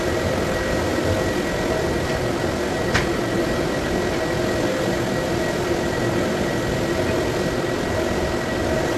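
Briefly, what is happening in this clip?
Electric floor screening machine running steadily as it is pushed over a hardwood floor, abrading the old finish: a constant motor hum with a high whine on top.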